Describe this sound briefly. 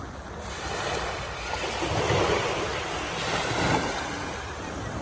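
Small waves breaking and washing up a sandy shore.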